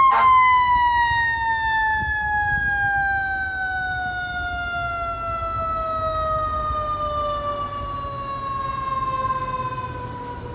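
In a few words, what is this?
siren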